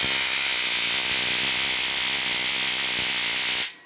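Homemade Tesla coil driven by a stun-gun boost converter, its spark gap firing in a loud steady buzz. It cuts off suddenly near the end.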